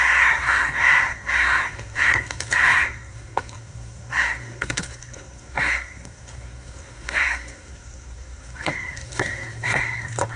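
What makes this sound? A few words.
crow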